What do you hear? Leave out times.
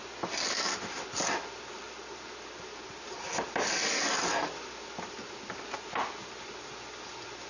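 Chef's knife splitting raw carrots lengthwise on a plastic cutting board.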